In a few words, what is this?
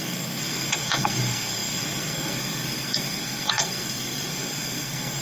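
computer mouse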